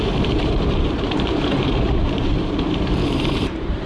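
Wind rushing over the microphone and tyres rolling on pavement while riding a mountain bike, with light clicking and a brief hiss about three seconds in.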